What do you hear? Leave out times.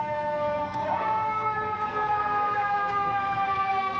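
Fire engine's mechanical siren winding down in one long, slow falling wail.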